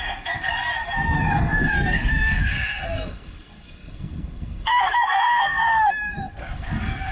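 Gamefowl roosters crowing: one long crow of about three seconds, then a second, louder crow about four and a half seconds in.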